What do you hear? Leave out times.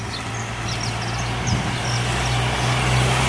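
Road traffic: cars and a truck pass close by one after another, each swelling up and fading with a falling engine note.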